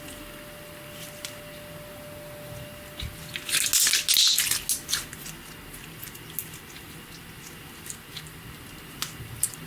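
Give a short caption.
Close-miked clicks, taps and crackles from hands handling a small plastic cosmetic container and white slime, irregularly spaced.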